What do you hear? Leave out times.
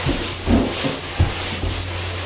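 Wood stain being brushed onto bare pine floorboards in irregular scratchy strokes, with a few light knocks on the boards and a steady low hum underneath.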